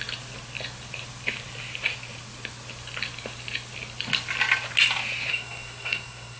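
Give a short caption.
Close-miked mouth sounds of chewing food, soft wet clicks and smacks.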